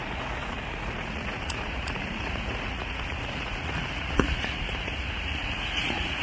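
Steady rain falling on a wet street, an even hiss with scattered drop ticks and one sharper tick about four seconds in.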